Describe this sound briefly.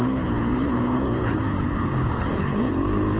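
KTM 350 SX-F's single-cylinder four-stroke engine under hard riding.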